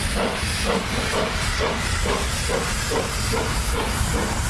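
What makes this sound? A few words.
steam locomotive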